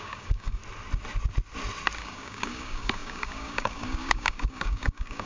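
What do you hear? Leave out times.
Dirt bike engine revving up and down as the rider works the throttle over a rough trail, with frequent knocks and rattles from the bike bouncing over bumps.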